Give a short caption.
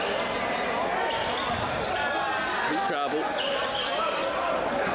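Basketball game in a gymnasium: a basketball bouncing on the hardwood floor amid the continuous indistinct voices and shouts of players and spectators, echoing in the large hall.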